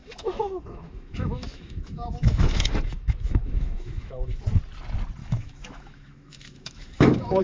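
Indistinct voices on a small fishing boat, with wind and water noise and a louder rush of noise around the middle. A low steady hum from the boat runs underneath in the second half.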